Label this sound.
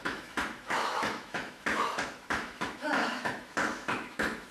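footsteps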